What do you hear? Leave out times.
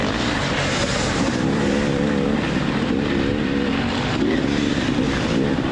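Dirt bike engine revving hard under load, its pitch rising and falling over and over as the throttle is opened and closed.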